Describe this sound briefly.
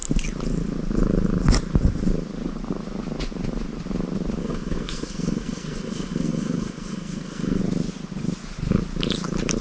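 Ginger Maine Coon cat purring steadily.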